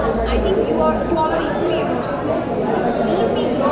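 A woman speaking, with the chatter of other people's voices around her.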